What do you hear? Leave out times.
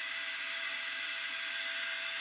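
NutriBullet personal blender running on a smoothie of spinach, pineapple and frozen berries.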